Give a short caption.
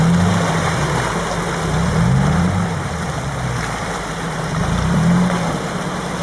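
Suzuki Vitara engine revving up and down in repeated bursts under load as the 4x4 crawls through a rocky stream bed.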